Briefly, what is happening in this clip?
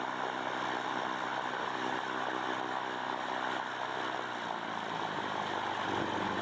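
Piston engine and propeller of a Cirrus light aircraft running close by on the ground.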